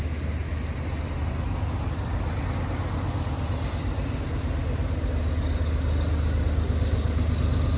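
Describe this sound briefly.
Diesel locomotives of an approaching CSX double-stack freight train rumbling, steadily growing louder.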